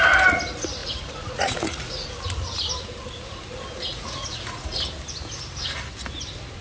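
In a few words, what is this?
rooster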